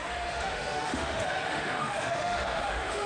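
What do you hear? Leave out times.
Balls bouncing on a hardwood gym floor, sharp thuds repeated at irregular intervals, echoing in a large hall over a continuous babble of voices.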